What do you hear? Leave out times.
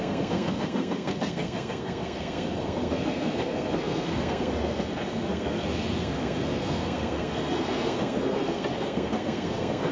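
Empty open-top coal hopper cars of a freight train rolling by, their steel wheels clattering over the rail joints under a steady rumble and rattle.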